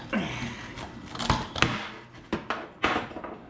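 Handling noise: a scrape and about six sharp knocks and clatters of objects being moved about on a workbench, over the steady hum of a diesel heater.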